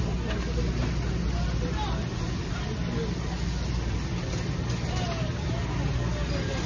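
Shopping cart rolling across a warehouse store's concrete floor, a steady rolling rumble, under background chatter of shoppers.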